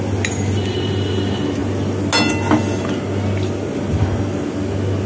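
Steel ladle clinking against cookware as fritters are ladled out of a pan: a light clink about half a second in, a sharper ringing clink a little past two seconds, then a softer one, over a steady low hum.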